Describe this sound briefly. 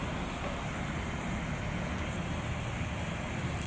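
Hot oil sizzling steadily as breaded pieces deep-fry in a small saucepan, with a few scattered small crackles and pops.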